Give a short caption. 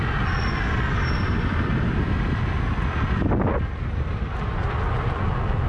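Steady rush of wind on a bicycle-mounted camera's microphone while cycling, with a Jazz electric multiple-unit train running on the track alongside.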